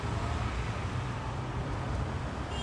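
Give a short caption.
City street traffic: cars driving past with a steady low engine and tyre rumble.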